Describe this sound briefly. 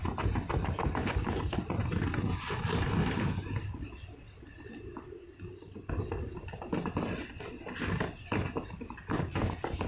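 A cloth rubbing briskly over the glossy clear-coated plastic body shell of a model car in the final polishing step: a scratchy rubbing with many small clicks and squeaks.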